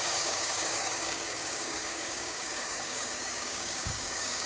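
Grade 3 AFM activated-glass filter media pouring from a bag into the tank of a pool sand filter: a steady rushing hiss of glass grains streaming in, with a soft low thump about four seconds in.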